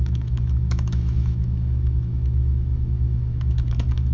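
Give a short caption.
Typing on a computer keyboard in three short runs of keystrokes with pauses between, over a steady low hum.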